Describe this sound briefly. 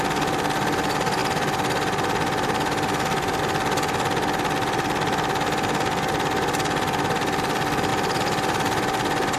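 Cine film projector running steadily: an even mechanical whirr with a constant hum and hiss, the noise of the projector's mechanism picked up while the silent film was transferred.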